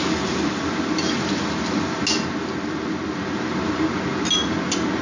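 Metal spatula stirring vegetables and meatballs in a stainless steel wok over a steady sizzle, scraping and clinking against the pan a few times, once about two seconds in and twice near the end.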